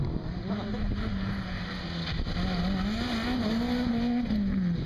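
Peugeot 206 race car's engine revving hard as it drives a loose dirt track, its pitch climbing and wavering through the middle and dropping as it lifts off just before the end.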